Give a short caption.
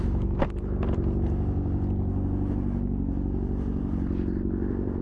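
A 2023 Kawasaki ZX-6R's inline-four engine idling steadily.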